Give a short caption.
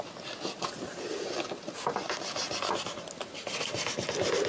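Bone folder rubbing and scratching along creases in scored patterned paper, pressing the folds of the box's small squares into shape, with soft paper rustles between strokes. It opens with a sharp click.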